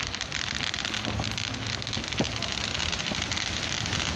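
Fireworks burning off in the distance, a dense, continuous crackling of many small pops.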